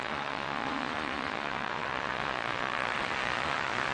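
Steady running noise of a yellow track maintenance railcar on the tracks, a constant rush with a faint low engine hum beneath it.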